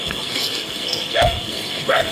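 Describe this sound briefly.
A few short animal calls, spread through, over a steady high-pitched drone.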